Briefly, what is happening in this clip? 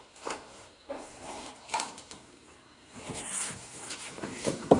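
Cardboard box and foam packing being handled: flaps rustling and scraping, foam rubbing and squeaking, and irregular knocks as a heavy dough press machine is worked out of its box.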